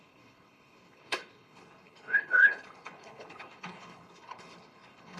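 A peach-faced lovebird gives two short rising chirps about two and a half seconds in, after a single sharp click a little earlier. Light ticks and scratches follow as it climbs about its wire cage.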